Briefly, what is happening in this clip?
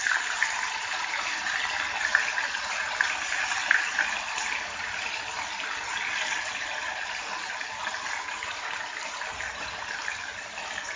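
Marinated chicken pieces sizzling in hot desi ghee in a kadhai, with little crackles and pops as pieces are added. The sizzle eases off gradually.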